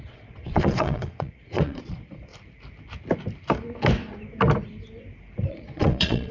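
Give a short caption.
A series of irregular, sharp knocks and thunks.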